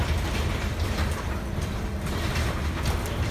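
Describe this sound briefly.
Scania N230UD Omnicity double-decker bus's five-cylinder diesel engine running under way, heard from on board. There is a steady low drone, and the engine's pitch glides up and down as the bus pulls and eases off.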